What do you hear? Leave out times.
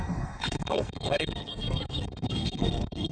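Wind buffeting the microphone in a steady low rumble.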